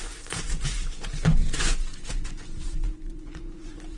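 Plastic bubble wrap crinkling and rustling as it is pulled off a stack of trading cards, with one loud rustle about one and a half seconds in. After that come lighter, sparser clicks as the cards are handled.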